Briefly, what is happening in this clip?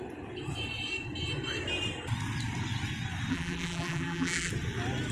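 Steady road traffic rumble with vehicle horns.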